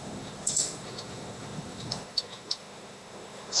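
About six faint, sharp clicks in the first three seconds over a quiet call line, the first the loudest. A voice begins just at the end.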